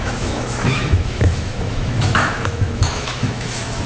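Scattered knocks and paper rustling as papers are handled at a courtroom bench, with the sharpest knock about one and a half seconds in and a brief rustle a little after two seconds.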